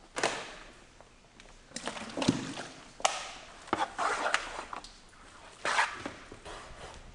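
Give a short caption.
Wet, dough-like paste being torn apart by gloved hands, with chunks thumping into plastic buckets at irregular intervals.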